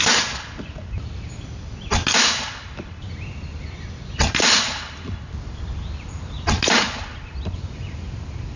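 FX Lil' Slugger Power Pup bullpup PCP air rifle fired four times, about two seconds apart. Each shot is a sharp crack, just after a faint click, that fades quickly.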